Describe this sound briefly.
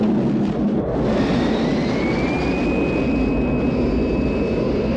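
Jet airliner landing.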